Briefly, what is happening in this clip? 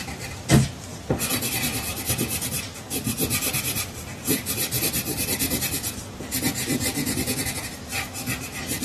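Coloured pencil shading on colouring-book paper: soft scratchy strokes in quick back-and-forth runs, broken by short pauses.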